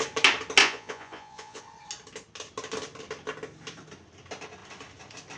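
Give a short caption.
Quick, sharp knocking and clattering in two spells.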